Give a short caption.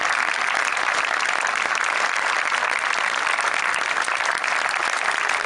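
Large audience applauding, a long, steady patter of many hands clapping together.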